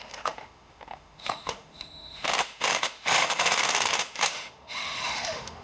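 Cordless 1/4-inch impact driver hammering on a spark plug to loosen it: a few clicks, then two short bursts, then a longer burst of about a second. A falling whine near the end as the driver winds down.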